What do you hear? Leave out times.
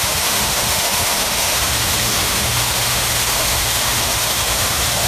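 Water falling from the upper bowl of a tiered stone fountain and splashing steadily into its tiled pool.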